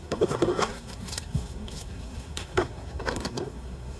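Tarot cards being handled: faint scraping and light clicks of card stock sliding against card, in short clusters about half a second in and again around three seconds in.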